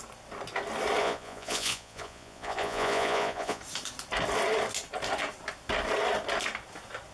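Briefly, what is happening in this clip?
Handheld adhesive tape gun run in a series of short strokes across paper, its mechanism rattling, mixed with paper being shuffled and pressed down.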